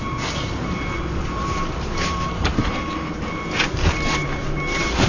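Low steady hum inside a boat cabin, with faint high-pitched beeps that come and go and a few soft knocks as the head's door is pushed open.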